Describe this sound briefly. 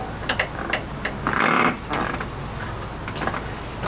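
Sharp metal clicks and clatter of oil filter pliers being clamped on and worked against a stuck oil filter.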